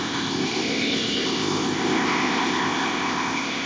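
An engine running steadily in the background, a low hum that swells slightly in the middle and eases off near the end.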